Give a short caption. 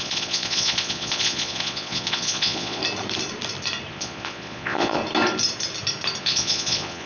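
Cooking oil heating in a pan, with faint sizzling and scattered small crackles and pops.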